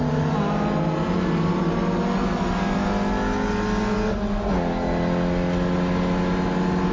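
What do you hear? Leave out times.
Race car engine heard from inside the cabin.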